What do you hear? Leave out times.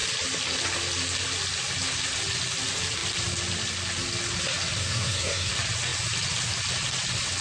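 Drumstick and potato pieces sizzling steadily as they fry in oil in a kadai.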